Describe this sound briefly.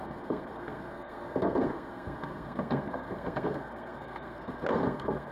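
Hard plastic scraping and clunking as a kayak's hatch ring is worked loose and pulled off the deck, breaking free of its old sealant. Irregular scrapes and knocks.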